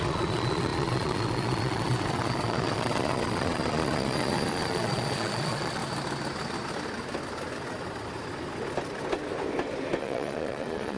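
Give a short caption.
English Electric Class 40 diesel locomotive working a train under power.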